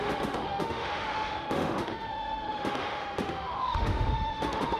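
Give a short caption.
Fireworks display: repeated bangs and crackling over a steady high whistle.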